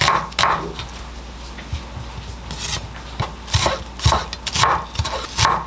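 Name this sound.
knife chopping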